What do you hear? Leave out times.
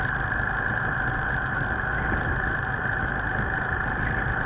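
Steady drone of a moving motorbike's engine mixed with wind and road noise, heard from a camera on the bike.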